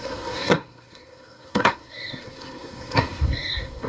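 Kitchen handling sounds: a short stretch of liquid sounds, a sharp click under a second in, then a few scattered knocks and light clatter.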